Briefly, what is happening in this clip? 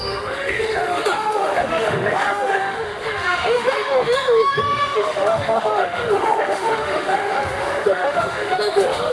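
Basketball being dribbled on a hardwood gym floor, repeated low thumps, under the constant talk and calls of spectators, all echoing in a large gymnasium.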